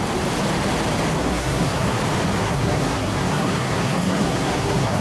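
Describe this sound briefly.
Tour boat's engine running steadily under rushing water and wind noise on the microphone as the boat passes beneath a stone bridge arch.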